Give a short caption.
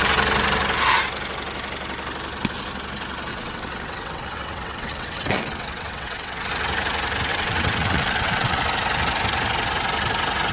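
A DIY mini tractor's small motor running steadily.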